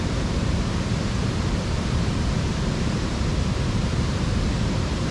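A steady, unbroken rushing noise, heaviest in the low end, with no distinct events.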